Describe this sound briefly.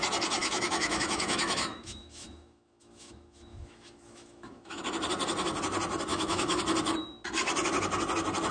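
A hand file rasping across the edge bevel of a steel round-knife blade.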